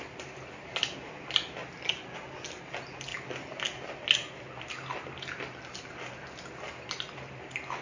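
Close mouth sounds of a person eating: chewing and wet lip smacks, heard as a run of short, irregular clicks, a few a second.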